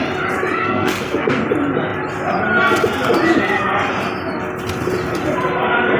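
Domestic pigeons cooing in short, repeated low calls, with a faint steady hum underneath.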